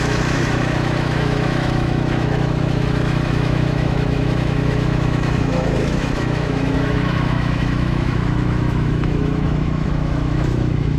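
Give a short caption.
A pressure washer's engine running steadily.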